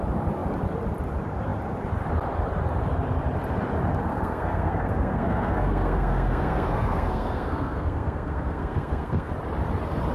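Outdoor city street noise: a steady rush of traffic-like noise that swells about halfway through, with a deep rumble at its peak, then eases off.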